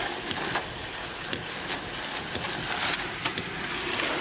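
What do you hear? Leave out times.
Heavy thunderstorm rain falling on a vehicle, heard from inside: a steady hiss of rain dotted with sharp taps of drops striking the glass and body.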